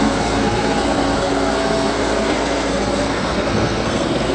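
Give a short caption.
Komatsu PC78US excavator's diesel engine running steadily while working, loading soil.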